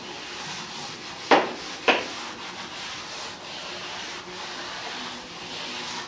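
Chalkboard duster rubbed back and forth across a blackboard, wiping off chalk writing: a steady scraping rustle, broken by two sharp knocks about a second and a half and two seconds in.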